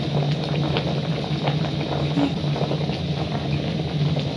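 Water boiling in a metal pot of green bananas, a steady bubbling, with a few faint clicks as a fork prods the bananas to test whether they are cooked.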